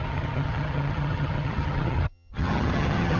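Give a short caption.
Steady street traffic noise from passing cars.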